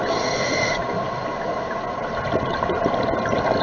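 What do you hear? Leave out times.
Scuba diver's breathing through a regulator heard underwater.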